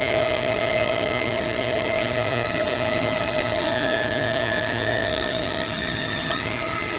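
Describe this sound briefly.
Shark upright vacuum cleaner running on carpet: a steady motor whine over airflow hiss, its pitch shifting slightly a few times as it is pushed along.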